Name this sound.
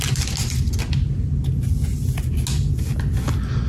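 foil wrapper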